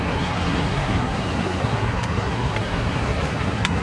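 Steady rushing of churning water below a dam, with a faint click near the end.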